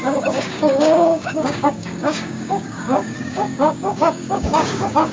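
Fowl clucking in short repeated notes, about four a second at times, with a longer wavering call about half a second in. A single sharp knock about four and a half seconds in.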